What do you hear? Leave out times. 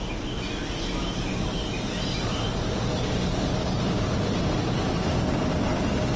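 A train running close by, its low rumble growing steadily louder.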